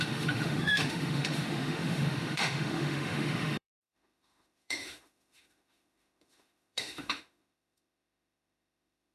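A spatula scraping and clinking against a steel wok as cubed tofu is stir-fried, with a few sharp clicks over a steady low noise. About three and a half seconds in, the noise cuts off abruptly, and it goes quiet apart from two short clatters of the spatula against the wok as the food is scraped out onto a plate.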